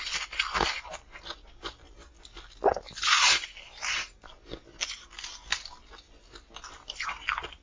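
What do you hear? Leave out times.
A person biting and chewing a thin slab of blue-tinted ice.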